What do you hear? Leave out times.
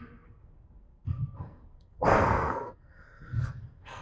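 A barbell Romanian deadlift set with a 135 lb bar.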